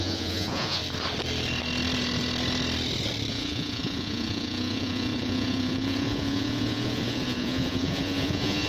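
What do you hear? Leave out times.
Yamasaki Sky 72 cc motorcycle's small single-cylinder engine running under way, its note climbing slowly and dropping back a few times as the ride goes on, with wind noise.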